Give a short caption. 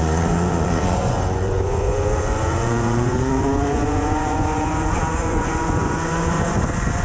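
Racing kart's engine heard from onboard at full race pace, its pitch climbing steadily as it accelerates and dropping sharply several times as the kart slows for corners.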